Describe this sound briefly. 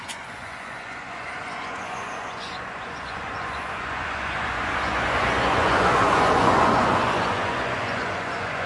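A vehicle passing by.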